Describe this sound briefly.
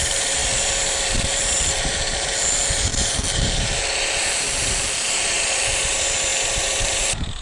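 Angle grinder with a thick grinding wheel running with a steady whine while a steel knife blade is ground against the wheel to sharpen it, the grinding noise shifting as the blade is moved across the wheel.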